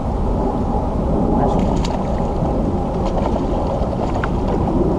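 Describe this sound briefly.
Steady low rumble of the boat's surroundings, with scattered light clicks and ticks from a spinning reel and line as a bass is reeled in and lifted toward the boat.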